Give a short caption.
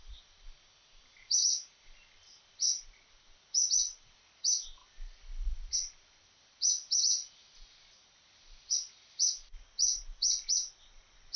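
A small bird chirping.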